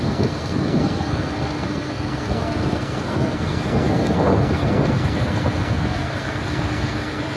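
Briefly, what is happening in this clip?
Wind buffeting the microphone.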